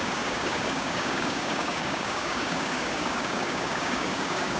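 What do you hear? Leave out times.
Steady rush of a rocky mountain stream flowing over boulders.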